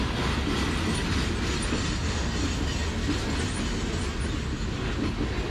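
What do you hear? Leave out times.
Freight train cars rolling past close by: a steady rolling noise of steel wheels on rail, heaviest in the low end, with wheels clicking over the rail joints.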